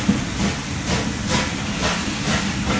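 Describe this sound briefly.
A heavy train of passenger coaches rolling slowly past, with a steady low rumble and wheels clicking over the rail joints.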